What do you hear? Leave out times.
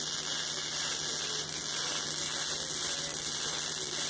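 MIG welding arc crackling and hissing steadily while a bead is laid on a steel bracket.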